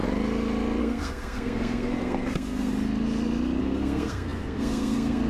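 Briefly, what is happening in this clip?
Yamaha Ténéré 700's parallel-twin engine pulling away and accelerating through the gears.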